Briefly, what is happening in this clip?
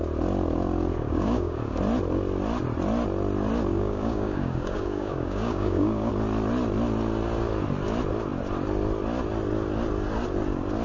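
KTM dirt bike engine under way, its pitch rising and falling again and again with the throttle, with short knocks and rattles from the bike over the rough track.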